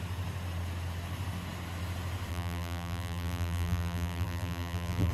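Small motorboat's engine running with a steady low drone as the boat cruises past.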